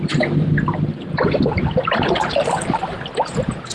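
Small water sounds lapping and trickling against the boat's hull, an irregular run of soft little splashes and ticks.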